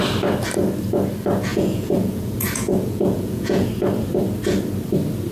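Pen tip tapping and scratching in short strokes on a small piece of paper laid on a tabletop, about three strokes a second.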